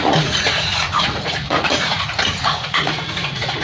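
Spatula stirring and scraping a thick rice mixture around a metal kadai: irregular scrapes and knocks.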